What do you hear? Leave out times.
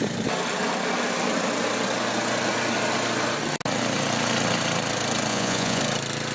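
Gas snowblower engines running while they throw snow, heard across several short clips with abrupt cuts between them.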